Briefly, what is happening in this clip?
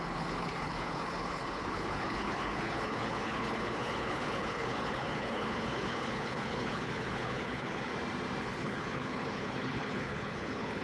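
Two coupled Regio-Shuttle RS1 diesel railcars pulling into the station, their diesel engines running steadily as they approach the platform.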